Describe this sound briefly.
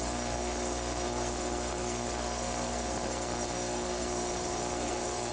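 Steady electrical mains hum with a layer of hiss, with no tone or voice.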